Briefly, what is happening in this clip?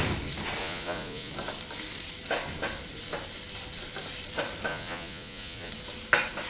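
Chopped spinach, garlic and shallots sizzling in a frying pan on a gas burner, with a wooden spoon scraping and knocking against the pan as it stirs.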